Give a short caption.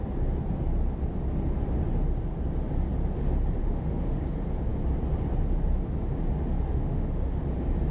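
Heavy earthmoving machinery running: a steady, unbroken low engine rumble.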